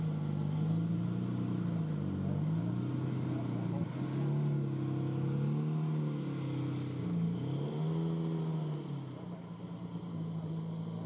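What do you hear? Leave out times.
Lamborghini Murciélago's 6.2-litre V12 running at idle through its exhaust.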